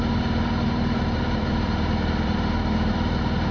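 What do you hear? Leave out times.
Pietenpol Air Camper's air-cooled Corvair flat-six engine and propeller running steadily at cruise in flight, a constant drone that holds the same pitch throughout.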